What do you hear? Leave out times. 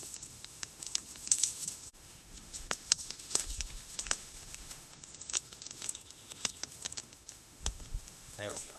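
Dry-grass tinder and twigs burning in a campfire.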